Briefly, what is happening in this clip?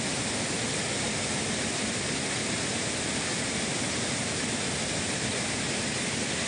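Water pouring over a stepped stone weir and rushing through rocky rapids below: a loud, steady, unbroken rush.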